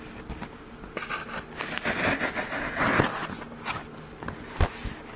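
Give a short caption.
Cardboard shipping box and its packing being handled and opened: crackling and rustling with many sharp irregular clicks and scrapes.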